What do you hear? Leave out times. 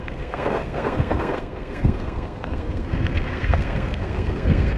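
Wind buffeting the microphone over the rumble of an electric scooter's tyres rolling on gravel, with a few short knocks as it rides over bumps.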